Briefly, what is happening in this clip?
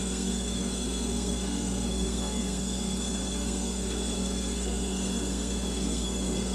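Old Frigidaire refrigerator, over 20 years old, running, its cooling coils giving a weird steady noise that sounds like running water: a low hum with a hiss and a couple of high steady tones over it.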